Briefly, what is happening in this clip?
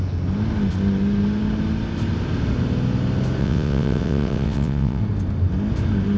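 1962 Maserati 3500 GT's twin-cam straight-six engine pulling the car along, heard from inside the cabin.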